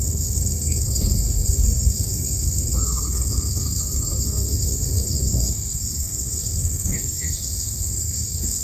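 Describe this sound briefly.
Steady, high-pitched chorus of insects, likely crickets, over a low rumble.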